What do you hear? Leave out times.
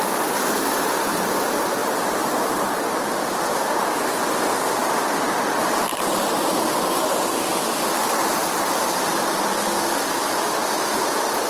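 Road traffic on a rain-wet street: a steady hiss of car and bus tyres on wet asphalt, swelling a little as vehicles pass.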